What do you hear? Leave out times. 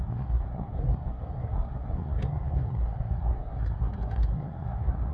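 A steady low rumble of wind and handling noise on a body-worn action camera's microphone as the wearer moves through tall grass.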